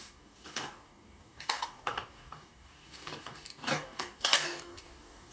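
Scattered clicks and knocks of a Kärcher ash vacuum and its accessories being handled, with a few sharper clacks about three and a half seconds in. The vacuum's motor is not running.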